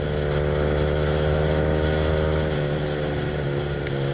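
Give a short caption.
Yamaha R15's single-cylinder engine running through an aftermarket Akrapovic exhaust while riding along.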